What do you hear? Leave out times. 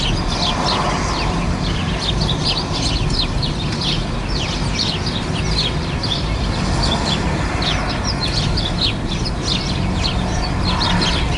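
A flock of house sparrows chirping nonstop, many short overlapping chirps from several birds at once, over a steady low background rumble.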